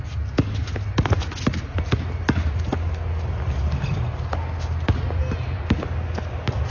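Basketball bouncing on an outdoor hard court as it is dribbled: sharp, separate bounces at an uneven pace, over a steady low hum.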